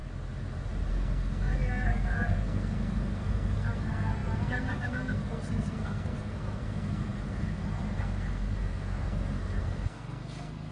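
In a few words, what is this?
car interior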